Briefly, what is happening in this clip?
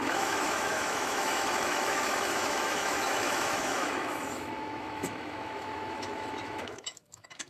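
Metal lathe cutting a spinning metal workpiece, peeling off long ribbons of chips.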